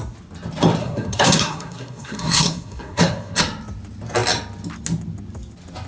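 Screwdriver unscrewing a chrome bathtub overflow plate and drain lever, then the plate being worked loose by hand: a string of short metallic clicks and scrapes, roughly one a second.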